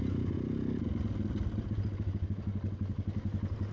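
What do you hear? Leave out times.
Off-road trail motorcycle engine running at steady revs.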